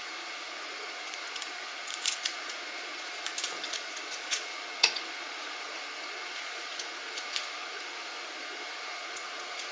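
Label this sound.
tape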